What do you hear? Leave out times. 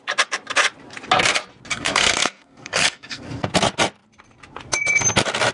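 Ratchet wrench and socket on the exhaust nuts and bolts, clicking and clinking in short, irregular spells as they are undone, with metal scraping on metal.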